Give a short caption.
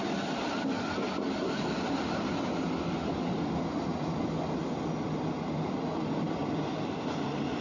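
A South Western Railway electric multiple unit running alongside the platform at close range.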